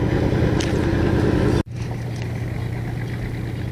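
A small engine running steadily at idle, a low, even hum. It drops out for an instant a little under two seconds in and comes back slightly quieter.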